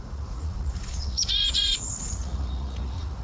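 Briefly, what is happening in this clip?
Small woodland birds calling: many short, high chirps.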